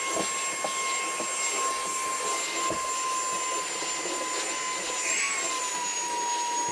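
Saker mini cordless handheld vacuum with a brushless motor running at speed over a wooden desktop: a steady rush of air with a high motor whine, its pitch dropping slightly about five and a half seconds in.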